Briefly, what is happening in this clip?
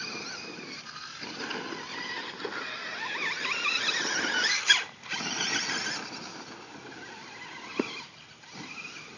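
Traxxas Slash RC truck's Hobbywing 13T 3000kV electric motor whining, its pitch rising and falling again and again as it accelerates and slows, with a few sharp knocks along the way.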